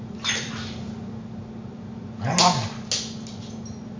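Two dogs play-wrestling on a wooden floor: short scuffling bursts, and about two and a half seconds in a brief low vocal sound from one dog, its pitch rising then falling.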